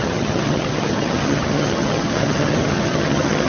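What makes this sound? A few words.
waterfall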